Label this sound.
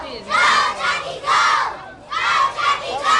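children crowd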